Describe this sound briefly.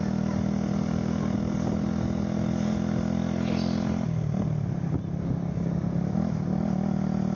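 Motorcycle engine of the moving vehicle running steadily at road speed, with road and wind noise.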